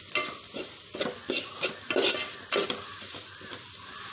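Wooden spatula stirring and scraping sautéed onions and chilli powder around a metal pan in irregular strokes, over a light sizzle of the frying oil.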